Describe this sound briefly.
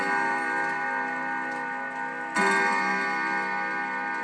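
Emperor 300M grandfather clock striking the hour on its chime rods.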